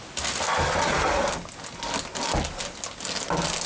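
Handling noise as purchases are moved about: soft rustling, then a few light knocks.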